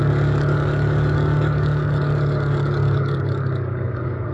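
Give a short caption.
Engine of the vehicle being driven, running loud and close, its pitch rising and falling with the throttle.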